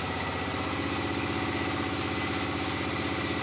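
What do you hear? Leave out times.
Sawmill band saw and the stationary engine that drives it, running steadily with an even mechanical drone.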